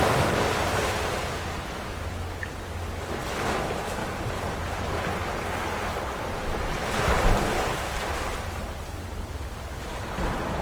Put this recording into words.
In the dock, Windy, Tide, Zoom H6 +Rode NT4